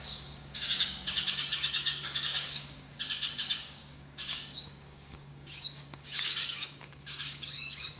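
Red-rumped swallows calling in a series of short bursts of fast, high chatter, several times over.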